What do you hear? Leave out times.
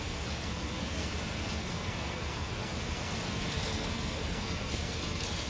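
Bus engine and road noise heard from inside the cab of a bus travelling on a highway: a steady rumble with occasional knocks and rattles.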